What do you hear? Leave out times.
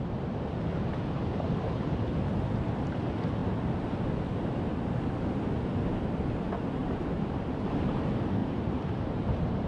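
River rapids running, a steady rush of churning whitewater close to the microphone.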